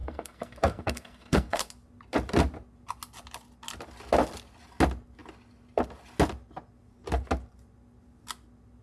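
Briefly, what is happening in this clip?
Plastic bags and packaging crinkling and rustling in irregular bursts, mixed with clicks and knocks of plastic containers being picked up and set down, over a faint steady hum.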